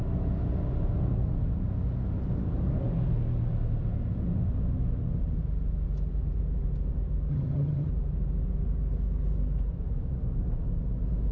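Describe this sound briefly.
Mitsubishi Space Star 1.2 MIVEC's three-cylinder petrol engine and tyre noise heard from inside the cabin while driving.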